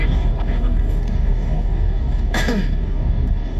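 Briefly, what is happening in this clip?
Steady low rumble of a moving car heard from inside the cabin: engine and road noise.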